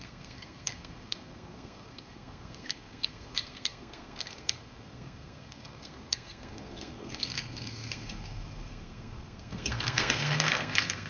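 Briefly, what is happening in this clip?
Small objects being handled: irregular light clicks and taps.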